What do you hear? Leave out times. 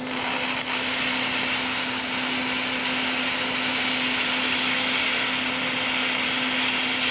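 ZVS-driven TV flyback transformer failing under power.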